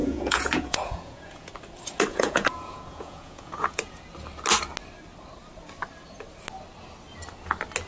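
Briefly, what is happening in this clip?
Hands handling a plastic pencil case and its contents: scattered clicks and taps of hard plastic.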